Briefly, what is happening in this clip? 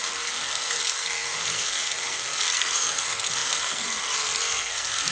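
Electric sheep shears running steadily, a motor hum with a buzzing cutter, clipping a sheep's fleece, with a few small clicks.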